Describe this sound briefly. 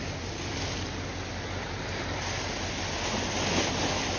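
Steady rumbling drone of a 4x4 driving on a rough trail, with engine and tyre noise blended into a continuous wash.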